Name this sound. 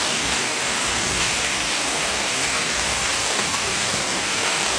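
hiss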